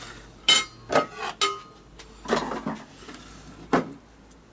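Dishes and stainless steel bowls handled on a table: about six sharp knocks and clinks, a couple of them ringing briefly.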